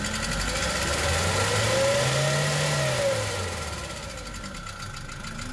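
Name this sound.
truck engine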